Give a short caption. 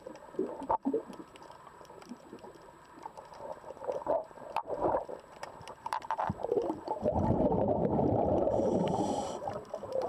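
Muffled underwater sound from a camera moving along a boat hull, with scattered small clicks and knocks.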